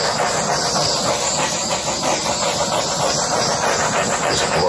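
Paint being spread over a canvas by hand, a run of short swishing strokes at about three to four a second. A brief voiced sound comes near the end.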